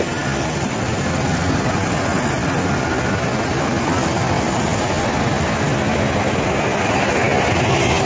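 City road traffic: steady engine and tyre noise from passing cars and motorcycles, growing louder near the end as a double-decker bus drives past close by with a slowly falling whine.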